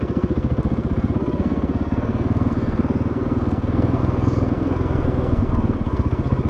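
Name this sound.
motorcycle engine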